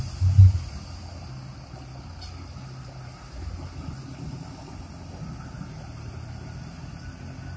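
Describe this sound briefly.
Coach bus diesel engine running as the bus pulls out and drives away, its sound fading.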